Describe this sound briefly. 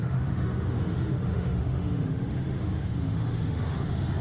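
Several winged sprint car engines running at racing speed at once, loud and steady.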